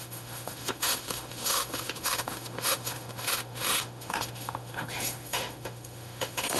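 Paper being torn along a steel ruler in a series of short rasping pulls, with one sharp knock about two-thirds of the way in. A faint steady hum runs underneath.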